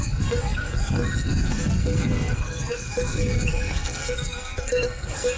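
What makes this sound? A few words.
sheep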